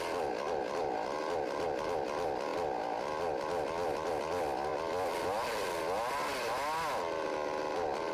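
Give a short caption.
Brand-new 52cc two-stroke Chinese Stihl-clone chainsaw running fast just after starting.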